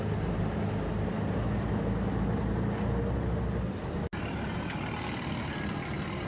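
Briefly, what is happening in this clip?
Boat engine running with a steady deep hum over the rush of river water and wind.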